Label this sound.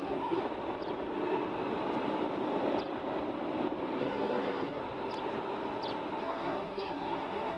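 jet engine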